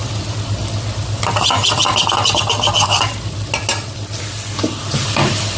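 A slotted metal spatula scraping and clattering in a non-stick frying pan of onion-tomato masala, with a run of quick rasping strokes about one and a half seconds in and two sharp taps just before the four-second mark. The masala sizzles in the oil, most clearly near the end.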